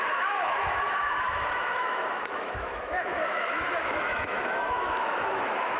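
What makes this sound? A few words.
crowd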